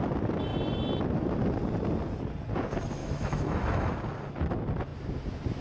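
Wind rushing over a helmet camera's microphone on a moving motorcycle, with the bike's engine running steadily underneath.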